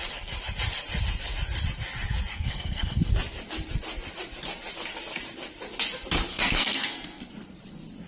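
Hacksaw blade sawing through a white uPVC pipe with repeated back-and-forth strokes, ending about five and a half seconds in with a couple of sharp, loud knocks as the cut finishes.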